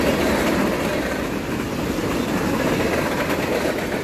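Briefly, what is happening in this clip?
Freight train cars rolling past at close range: a steady, loud rumble with the clickety-clack of steel wheels over the rail joints.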